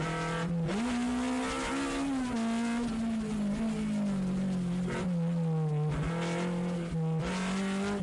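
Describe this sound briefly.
Fiat X1/9's four-cylinder engine heard from inside the cabin, running hard under race driving, its note rising and falling again and again as the car accelerates and slows, with a few sharp drops in pitch.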